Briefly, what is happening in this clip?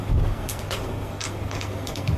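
Hard plastic parts of a model kit figure clicking and tapping as they are handled and pressed together, with a few dull thumps and a brief rustle, over a low steady hum.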